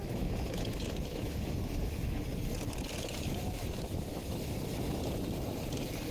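Heavy wind rush on a helmet-mounted camera's microphone as a mountain bike descends a loose dirt trail at speed, with the tyres rumbling over the dirt and bursts of crunching and rattling about half a second in and again around two and a half to three and a half seconds in.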